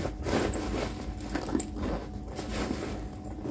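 Clear plastic packing rustling and crinkling in irregular bursts as it is handled and pushed into a handbag.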